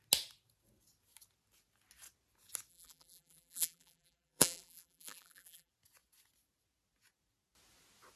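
Small hard-plastic parts of a miniature toy ironing board being handled and snapped together: a series of sharp plastic clicks and snaps, the loudest about halfway through.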